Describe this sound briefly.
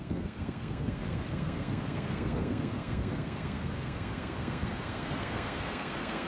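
Surf washing in and draining back over a sand beach: a steady rushing of breaking waves and foam.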